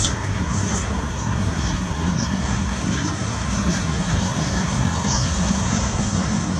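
Smooth-coated otters giving scattered short, high squeaks and chirps as they wrestle, over a steady low hum of road traffic.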